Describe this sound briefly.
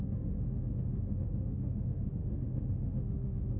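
Car cabin noise while driving at a steady speed: a low, steady engine hum and tyre rumble.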